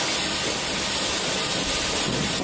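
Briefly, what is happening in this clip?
Ground fountain firework hissing steadily as it sprays sparks, with a couple of sharper pops.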